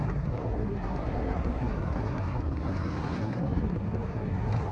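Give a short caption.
The 2023 Ski-Doo Expedition Xtreme 900 ACE Turbo R snowmobile is running loud at speed. Its turbocharged three-cylinder four-stroke engine breathes through a Straightline Performance trail muffler.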